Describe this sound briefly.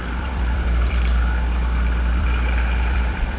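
Steady low rumble of a sportfishing boat's engine running, with a continuous hum and no change in pitch.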